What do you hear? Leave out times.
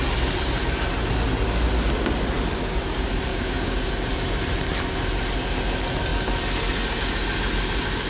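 Volkswagen Touareg engine idling steadily, with a few light clicks from hands working the seat and door trim.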